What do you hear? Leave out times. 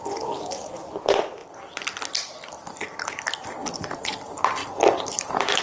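Square pieces of slate being bitten and chewed: irregular sharp, gritty crunches as the stone snaps and grinds between the teeth.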